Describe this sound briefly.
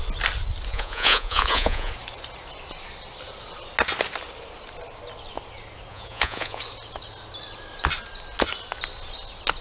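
Hand saw cutting through wood in two spells of rapid, even strokes.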